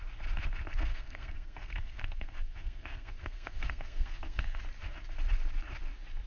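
Mountain bike riding fast down a dirt trail: tyres crunching over dirt and stones, with many quick clicks and rattles as the bike jolts over bumps, over a low wind rumble on the camera's microphone.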